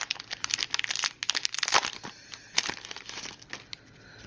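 Foil Pokémon trading-card booster pack wrapper crinkling as it is torn open by hand. The crackling is dense for the first two seconds or so, then sparser and quieter.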